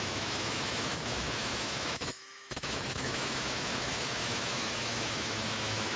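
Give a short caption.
Milwaukee M18 FUEL 2980-20 cordless angle grinder cutting into a rusty metal post with a worn metal cutoff disc: a loud, steady grinding hiss.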